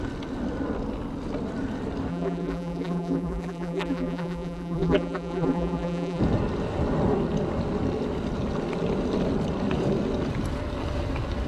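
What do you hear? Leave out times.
Wind buffeting the microphone and tyres rolling over a trail while riding an electric bike, a steady rumbling rush with a few sharp clicks.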